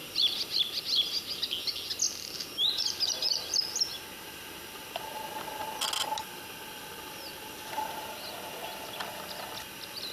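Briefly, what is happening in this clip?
Small songbirds singing in quick, high trills, in bursts.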